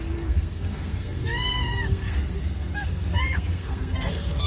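Newborn kitten mewing repeatedly in short, high cries that rise and fall in pitch, one drawn out a little longer about one and a half seconds in and a quick run of them near the end.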